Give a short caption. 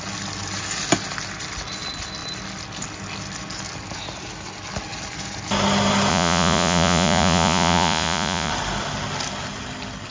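Cream sauce bubbling and spattering in a nonstick frying pan while a silicone spatula stirs and scrapes it, over a low electric hum that cuts in and out.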